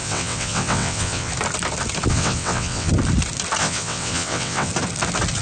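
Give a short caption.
Heavy thunderstorm rain coming down hard, a steady dense hiss full of sharp pattering hits. Several short low rumbles break through.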